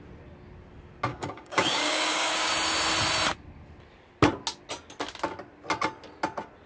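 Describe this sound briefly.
Cordless DeWalt drill spinning a 1/4-inch nut driver to back screws out of a dishwasher's sheet-metal frame.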